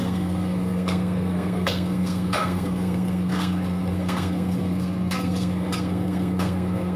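Metal ladle knocking and scraping against a steel wok as food is stirred, an irregular clink roughly once a second, over a steady low hum.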